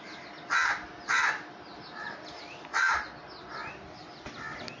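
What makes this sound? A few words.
crow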